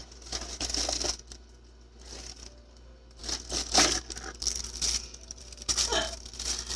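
Clear plastic packaging crinkling and rustling in irregular bursts as it is handled and unwrapped.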